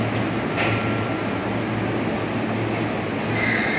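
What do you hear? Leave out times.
Sotetsu 12000 series electric train standing at an underground platform, its onboard equipment humming steadily.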